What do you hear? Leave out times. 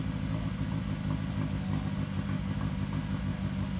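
Rally car engine idling steadily.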